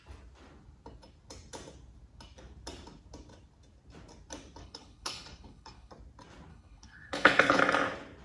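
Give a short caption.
Scattered light clicks and taps of hands and a screwdriver working on the back of a long-arm industrial sewing machine.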